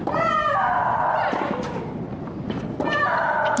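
A tennis rally: sharp racket strikes on the ball, about four in all. Two of them are followed by a player's loud, drawn-out shriek as she hits, one just after the start and one in the last second.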